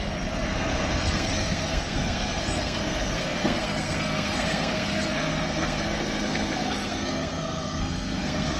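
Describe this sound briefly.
Diesel engines of a Caterpillar crawler dozer and a smooth-drum road roller running steadily under work.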